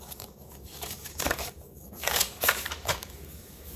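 Paper pages and cards of a handmade junk journal being turned and handled, giving a few short rustles, the loudest about halfway through.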